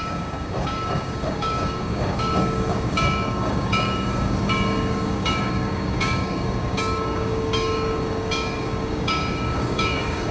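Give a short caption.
2-8-0 Consolidation steam locomotive working a train.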